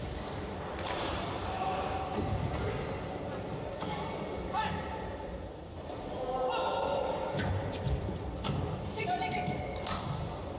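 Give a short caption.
Badminton rally in a large hall.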